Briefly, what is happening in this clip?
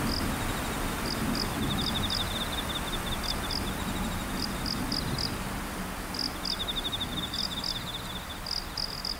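Night insects chirping: many short, high chirps mixed with longer buzzing trills, faint.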